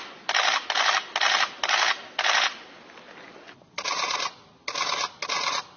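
Press photographers' cameras firing rapid bursts of shutter clicks, each burst about half a second long. The bursts follow one another closely, stop for about a second midway, then resume.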